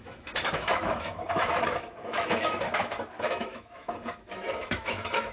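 Kitchen clatter: dishes, pans and utensils knocking and clinking irregularly during cooking, with a brief squeaky up-and-down glide near the end.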